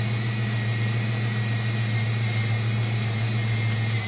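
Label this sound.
car engine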